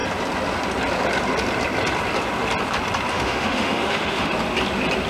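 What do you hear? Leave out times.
Model trains running on layout track: a steam-outline locomotive with mineral wagons and a diesel with hopper cars rolling past, a steady whirr of wheels and motors with small clicks over the rail joints. It gets a little louder.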